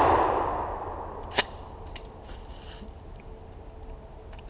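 Echo of a 12-gauge shotgun blast fading away over about a second and a half. About one and a half seconds in there is a single sharp clack, then a few faint clicks as the gun is handled.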